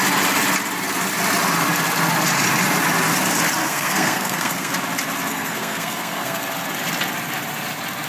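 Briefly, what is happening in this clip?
Small compact tractor engine running steadily while it pulls a PTO-driven mower through tall grass.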